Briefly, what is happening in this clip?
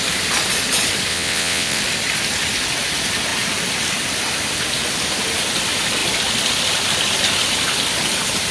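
Steady rain falling on the garden, an even hiss with no breaks.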